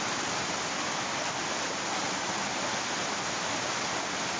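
Small spring-fed waterfall cascading over rocks into a stream: a steady, even rush of water.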